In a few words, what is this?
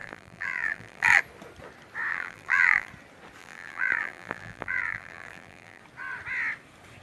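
crow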